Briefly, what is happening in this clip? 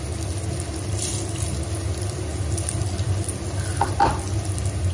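Banana fritters sizzling steadily in hot olive oil in a frying pan, with a few sharp knocks against the pan as more scoops of batter go in.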